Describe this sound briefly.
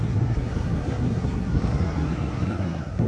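Strong wind buffeting the microphone over choppy water, with waves splashing, a steady loud rumble throughout.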